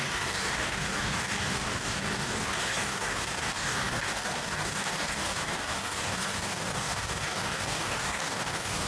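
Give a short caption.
Heavy thunderstorm rain pouring onto a street and roofs: a steady hiss, broken by a few sharp taps.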